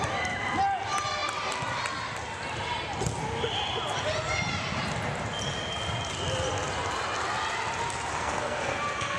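Volleyball rally in a gymnasium: the ball is struck sharply a few times amid players and spectators calling and shouting.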